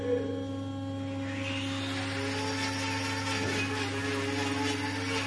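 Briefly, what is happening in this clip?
Handheld angle grinder cutting into a cow's hoof during hoof trimming.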